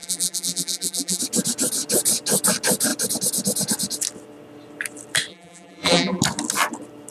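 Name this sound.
marker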